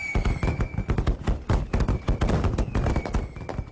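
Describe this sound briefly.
Fireworks.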